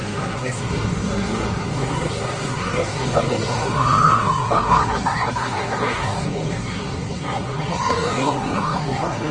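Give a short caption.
Crowd chatter and children's voices over a steady low motor hum that shifts in pitch now and then.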